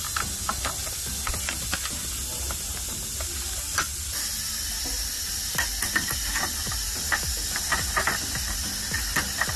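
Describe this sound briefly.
Scattered small plastic and metal clicks and taps from hands working on an open laptop's underside.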